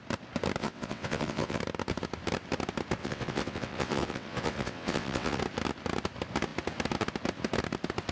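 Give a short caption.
Aerial firework shells bursting in quick, unbroken succession: a dense barrage of bangs and crackling with no pause.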